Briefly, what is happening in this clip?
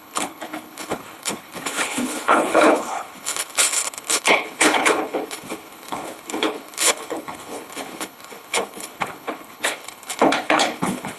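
Screws being driven home with a screwdriver into the metal case of a Denon DN-D4000 twin CD player: irregular bursts of metallic clicking and scraping, with knocks from handling the case and quiet stretches between.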